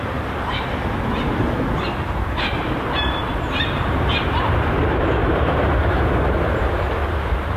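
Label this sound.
jet airliner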